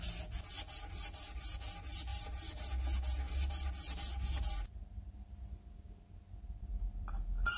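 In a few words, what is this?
sandpaper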